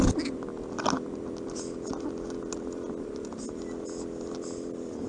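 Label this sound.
motorcycle engine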